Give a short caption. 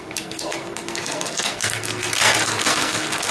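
Clear plastic packaging crinkling and crackling as it is pulled open by hand, in irregular bursts of rustle.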